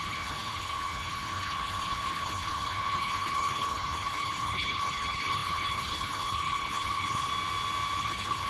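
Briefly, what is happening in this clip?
B-52 bomber's TF33 turbofan jet engines running on the ground: a steady high whine of several fixed tones over a constant rushing noise, rising and falling a little in loudness.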